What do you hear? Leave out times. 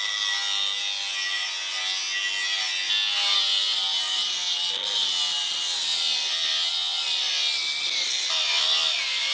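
DeWalt angle grinder with an abrasive disc grinding a steel pipe and angle, cleaning the surface down to bright metal for welding.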